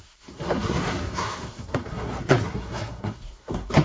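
Cardboard box being handled and moved away, scraping and rustling, with two sharp knocks about two and a half and four seconds in.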